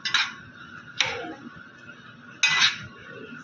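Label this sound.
spoon in pan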